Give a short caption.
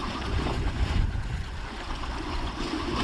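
Sea waves washing against the sea wall, with wind on the microphone, while a fixed-spool fishing reel is wound in to retrieve a hooked fish.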